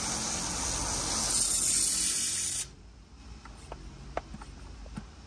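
Hand-pump pressure foam sprayer (SnowMão) discharging a jet of cleaning product onto a fabric car seat: a steady spray hiss that grows louder near one and a half seconds in and cuts off suddenly about halfway through, followed by a few faint clicks.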